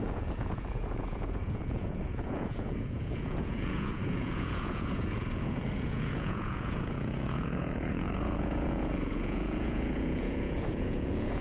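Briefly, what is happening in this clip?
Motorcycle engine running under way with wind rushing over the microphone.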